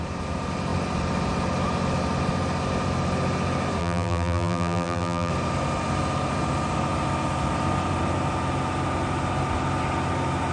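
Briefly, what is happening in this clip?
Truck-mounted mobile crane's diesel engine running steadily.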